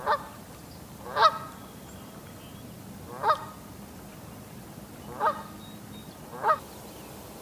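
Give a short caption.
Canada geese honking.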